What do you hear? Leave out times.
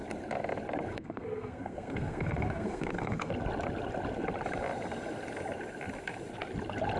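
Scuba divers' exhaled bubbles heard underwater.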